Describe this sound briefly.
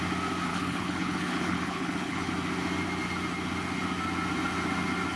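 Heavy construction-machinery diesel engine running steadily.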